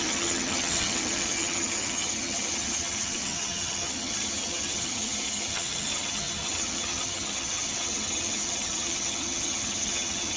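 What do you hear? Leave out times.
Steady mechanical drone with a rushing hiss and a constant low hum, the running machinery and ventilation of a fabrication shop.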